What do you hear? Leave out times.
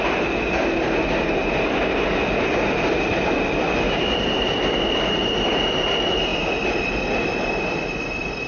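New York City subway F train pulling into an underground station platform: a loud, steady rumble of wheels on rail under a high, sustained wheel squeal.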